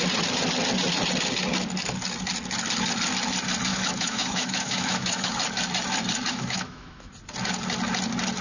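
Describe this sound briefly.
Shoe sole stitching machine stitching through a rubber cupsole: a rapid, even clatter of needle strokes over a steady motor hum. It stops and restarts several times.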